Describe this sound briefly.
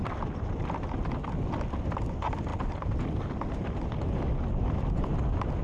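Mountain bike clattering down a rough, rocky trail: tyres crunching over loose stones, with chain slap and rattling knocks from the bike. Continuous rough noise is broken by many sharp clicks.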